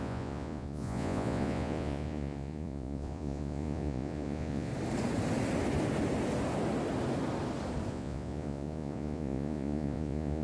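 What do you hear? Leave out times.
Small waves breaking and washing up a sandy beach: a continuous surf wash that swells into a louder hiss a few times as waves break and run up the shore.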